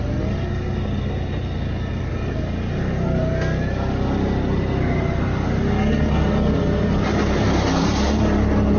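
Can-Am Outlander 850 ATV's V-twin engine running on the trail, its pitch rising and falling with the throttle. A loud rush of noise lasting about a second comes near the end.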